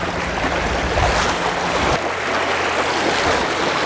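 Sea waves washing over the rocks at the water's edge, with wind buffeting the microphone.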